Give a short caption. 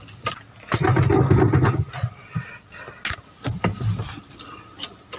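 Car keys jangling, with several sharp clicks and handling knocks as the key is fitted into the car's ignition.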